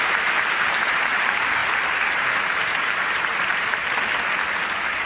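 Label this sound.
audience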